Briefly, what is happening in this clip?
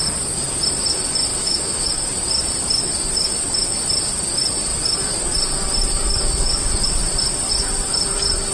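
Night insect chorus.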